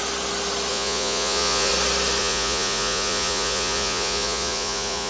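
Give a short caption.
DeWalt DW744 portable table saw running free, its blade spinning with no wood being cut, a steady whine.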